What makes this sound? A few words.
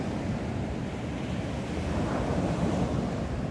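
sea waves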